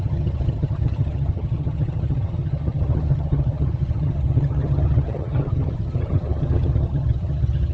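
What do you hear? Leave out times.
A motor vehicle's engine running steadily under road and wind rumble while travelling along a rough dirt road.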